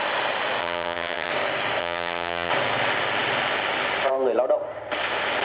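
FM inter-station static hissing from a National RX-F3 radio cassette recorder as its dial is tuned between stations. Near the end it briefly catches a broadcast voice, then goes back to static.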